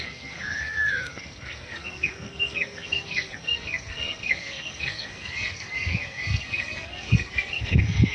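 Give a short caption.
Small birds chirping in a busy outdoor chorus, many short high chirps repeating over and over, with a few longer whistled notes.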